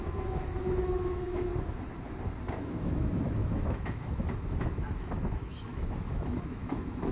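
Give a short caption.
Mumbai suburban electric local trains running side by side at speed: wheels clatter over the rail joints under steady running noise, with the electric traction motors whining at shifting pitch through the first two-thirds.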